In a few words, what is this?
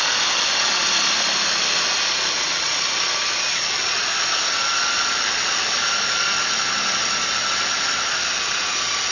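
core drill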